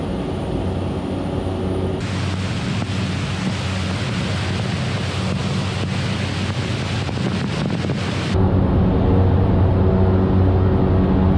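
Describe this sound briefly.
Cessna 208 Caravan's turboprop engine and propeller at takeoff power, heard from inside the cockpit.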